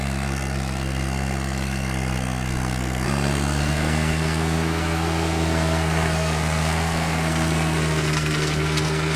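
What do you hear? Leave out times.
John Deere 1025R's three-cylinder diesel engine running hard under load as it drives a PTO rotary tiller through untilled ground, labouring.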